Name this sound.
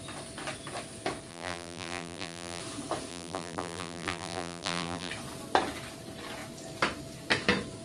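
frying pan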